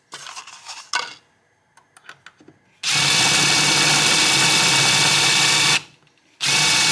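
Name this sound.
cordless drill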